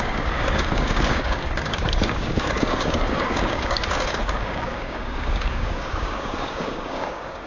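Wind rushing over the microphone, with tyre noise and quick, irregular rattling clicks from an electric mountain bike riding a rough trail. It eases off a little near the end.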